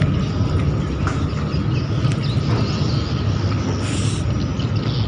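Steady low rumble and hum of a passenger ship's engines, heard on the open deck as the ship pulls out from the berth. A brief hiss comes about four seconds in.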